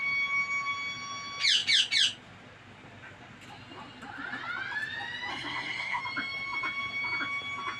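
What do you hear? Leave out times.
Indian ringneck parakeets calling.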